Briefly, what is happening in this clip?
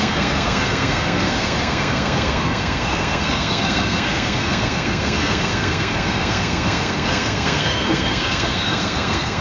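Freight train of tank cars and a covered hopper rolling past: a steady rumble of wheels on rail. Short high-pitched wheel squeals come now and then, with a few brief clanks.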